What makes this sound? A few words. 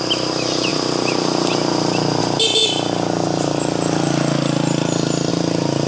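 engine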